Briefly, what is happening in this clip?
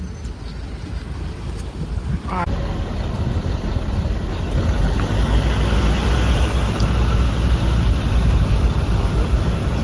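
Road noise of a moving car, heard from the vehicle: a steady low rumble with wind buffeting the microphone.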